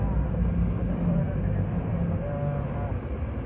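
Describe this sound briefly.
Steady low rumble of a passenger van's engine and road noise heard from inside the cabin while it drives, with faint voices in the background.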